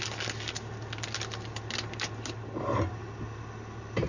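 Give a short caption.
Irregular crackling and popping from a pan of noodles, mushrooms and greens simmering over a Trangia alcohol stove.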